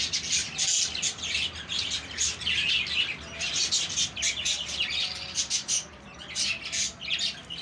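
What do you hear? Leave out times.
A flock of caged budgerigars chattering and chirping continuously, many birds at once, in louder and quieter waves.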